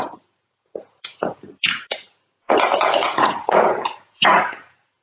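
Backgammon checkers clicked down on the board one after another, then dice rattling for about a second and a half and thrown, landing with a sharp knock near the end.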